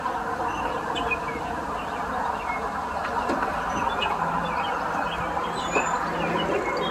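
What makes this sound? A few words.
bird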